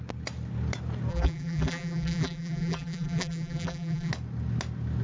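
Sledgehammer driving a metal spike into the ground, sharp strikes landing about twice a second, with an engine idling steadily underneath.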